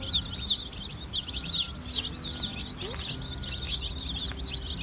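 Brood of Cornish Cross broiler chicks peeping, many short high peeps overlapping without a break.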